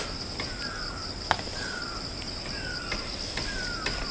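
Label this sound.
bird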